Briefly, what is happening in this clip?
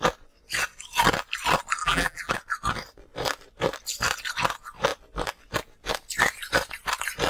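Person biting and chewing a slab of green-powder-coated ice, a dense run of sharp crunches and cracks with short pauses between mouthfuls.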